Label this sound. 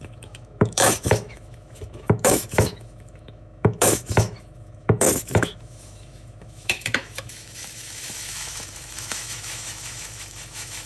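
spoon stirring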